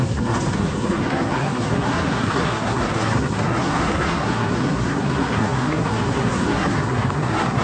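Strong wind buffeting the microphone, a loud steady rushing with no clear pitch, over small waves lapping at the shore.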